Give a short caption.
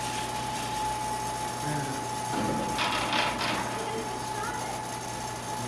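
Automatic sliding door running.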